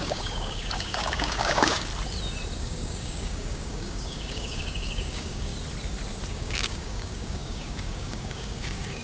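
Small birds chirping, with two short rapid trills held at one pitch. About one and a half seconds in, a brief cluster of sharp knocks, and a faint steady high whine stops at the same moment.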